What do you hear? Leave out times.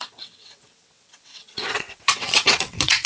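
Small cardboard boxes and a clear plastic tray of M.2 SSD packaging being opened and handled.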